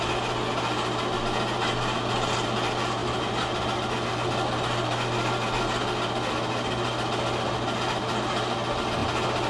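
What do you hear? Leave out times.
Steady mechanical running noise with a low hum from an 8mm film projector, unchanging throughout.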